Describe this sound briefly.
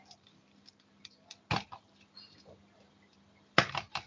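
Sharp crackles and snaps as a green parakeet feeds from a plastic bag of red-stemmed leafy greens, its beak working the stems and the bag crinkling. They come in three bursts.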